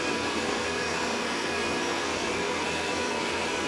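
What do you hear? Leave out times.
Steady machine noise from running laser welding bench equipment: an even whirring air noise with a low hum and a few constant high tones, unchanged throughout.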